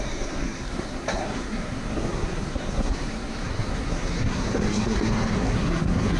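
Gravel bike rolling over wet city pavement, with wind rushing on the microphone, a steady rumble from the tyres, and scattered clicks and rattles from the bike.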